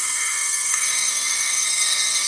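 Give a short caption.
Precision Matthews 1440TL lathe running through a boring cut in 4140 steel with a carbide boring bar, a steady high-pitched whine made of many tones that shifts in pitch a few times.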